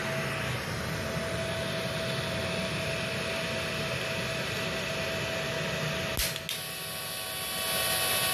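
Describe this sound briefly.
Small 450-watt IGBT inverter welder running with a steady hum and faint whine.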